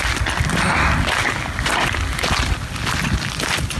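Footsteps of a person walking on a gravelly dirt trail, about two steps a second, over a low steady rumble.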